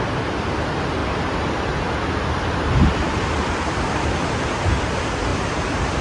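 A steady, even rushing noise, with a short low bump about two and a half seconds in.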